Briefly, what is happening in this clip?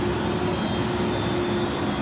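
Peterbilt garbage truck's diesel engine revving as its McNeilus Autoreach automated side-loader arm lifts a cart and dumps it into the hopper.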